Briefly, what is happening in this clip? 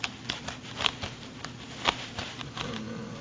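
Small clicks and fabric rustling as a jacket's front zipper is fumbled with and worked at its bottom end.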